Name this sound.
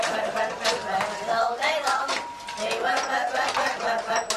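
metal clinking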